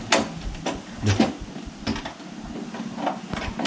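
Scattered clicks and light metallic knocks from hands working the stiff lock and lid of a black metal cash box.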